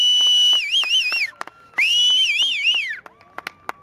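Two long, loud, high whistles about a second apart. Each glides up at the start, holds, then wavers up and down before dropping away.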